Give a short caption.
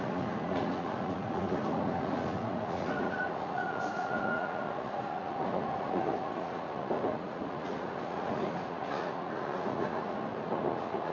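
Tokaido Shinkansen train heard from inside the passenger car while running: a steady rumble and hiss of wheels and running gear on the track, with occasional light clicks.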